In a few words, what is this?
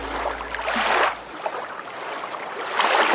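water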